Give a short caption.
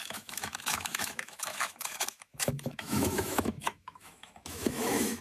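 Small wooden drawers of a tabletop chest slid open and shut over and over, wood scraping on wood, with plastic-packed items rustling as they are handled.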